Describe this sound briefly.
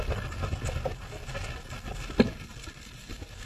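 Underwater ambience heard through a diving camera's housing: a low, steady wash with a few sharp clicks and knocks scattered through it.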